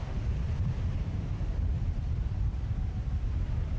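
Strong wind buffeting the microphone: a steady, loud low rumble.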